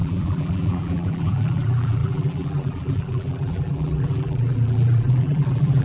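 A motor engine running with a steady low hum, growing gradually louder as it comes nearer.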